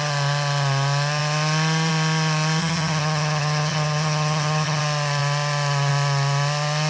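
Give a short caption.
G444 clone chainsaw, a two-stroke saw with a 36-inch bar and full-chisel chain, running at full throttle under heavy load while cutting through a big green hardwood log. The engine note holds steady with slight sags.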